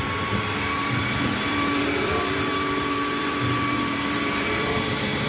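Large mining haul dump truck's diesel engine running steadily as the truck drives, with a steady high whine over the engine noise.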